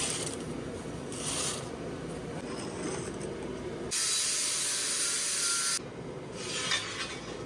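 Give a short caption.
Metabo flat-head angle grinder grinding the steel trailer frame clean, preparing it for welding. It runs continuously.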